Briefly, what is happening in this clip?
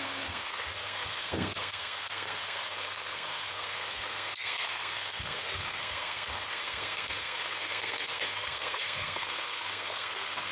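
Besan pakoras deep-frying in hot oil: a steady sizzle with fine crackling, broken by a few sharp clicks.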